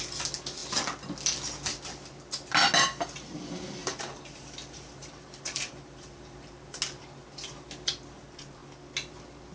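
Chopsticks and tableware clinking: scattered small clicks against plates, with a louder clatter about two and a half seconds in.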